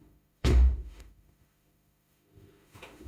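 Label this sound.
wardrobe door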